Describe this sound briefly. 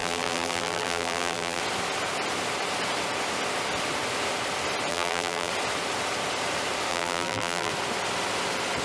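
Cummins six-cylinder turbo diesel engine of a 1983 AM General M915A1 semi truck running steadily. It comes in abruptly at full level, with no cranking.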